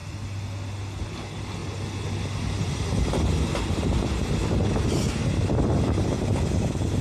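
Kanto Railway KiHa 5000 diesel railcar running into the station close past the platform. A low steady hum at first, then the rumble and rattle of the train on the rails, growing louder from about two and a half seconds in.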